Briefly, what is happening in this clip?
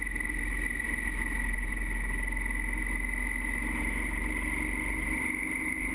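Motorcycle engine running under a steady rush of wind, heard from on the bike.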